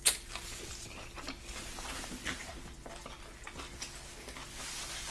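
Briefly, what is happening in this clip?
A person chewing and biting a mouthful of pho (noodles, beef, tripe, basil and jalapeno) close to the microphone: irregular soft crunches and wet mouth clicks, over a faint steady hum.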